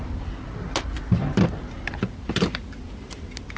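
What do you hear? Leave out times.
Scattered sharp clicks and taps of needle-nose pliers against the wires and carbon-brush spring of an opened angle grinder.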